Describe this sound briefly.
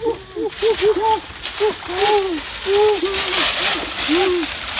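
Many short hooting calls, each rising and falling, overlapping one another throughout.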